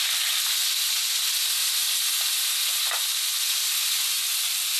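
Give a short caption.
Mushrooms dropped into hot oil in a frying pan, sizzling at once. After a short drop to near quiet, pork slices fry in a stainless steel frying pan with a steady sizzle and a few light clicks.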